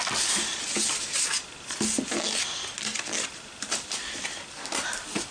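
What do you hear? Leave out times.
Pokémon trading cards being gathered up off a playmat by hand: irregular light taps, clicks and rustles of card stock.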